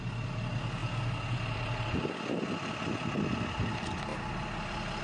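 Box delivery truck's engine idling steadily, a low hum with a steady high whine over it. Faint voices come in around the middle.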